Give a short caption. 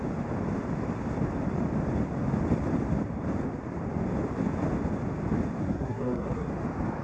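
Steady wind rush on the microphone of a camera mounted on a moving car, mixed with tyre and road noise; no engine note stands out.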